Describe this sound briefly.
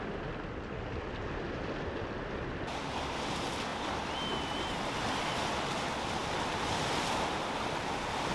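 Ocean surf and churning whitewater, a steady rushing with some wind on the microphone.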